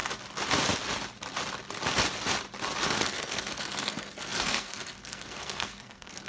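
Plastic packaging around diamond-painting drill sachets crinkling as it is handled and opened, in a run of rustling bursts that thin out near the end.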